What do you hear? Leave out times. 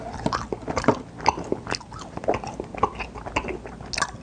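Close-miked eating of popping-candy cotton candy: crunching and chewing, with dense, irregular crackling pops.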